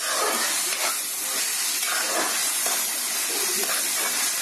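Cabbage, carrot and spring onion in sauce sizzling with a steady hiss in a wok over high heat, while a spatula stirs and tosses them unevenly.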